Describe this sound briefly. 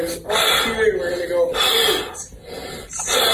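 A man breathing hard and noisily through an arm workout.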